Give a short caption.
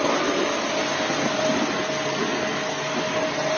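Kortex KTX-R5D pressure washer running steadily, its 1.8 kW electric motor and pump humming under the hiss of the high-pressure spray striking a car's body panels.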